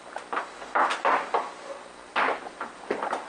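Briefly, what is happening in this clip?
A small VGA-to-composite converter box and its cables being handled and set down on a tabletop: a few knocks and rustles.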